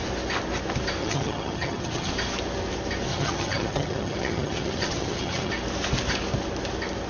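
Gloved hands pressing and turning a chicken thigh in a bowl of flour: faint, irregular soft patting and rustling with small ticks, one a little sharper about three and a half seconds in.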